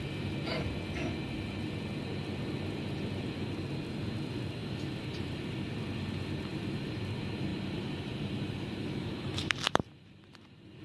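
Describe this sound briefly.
Steady low rumble with a faint high hum.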